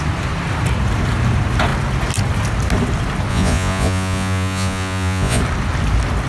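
Wet shredded green mango salad being tossed in a stainless steel bowl with a spatula, a soft wet rustling with a few irregular light clicks as the spatula knocks against the metal bowl, one or two ringing briefly.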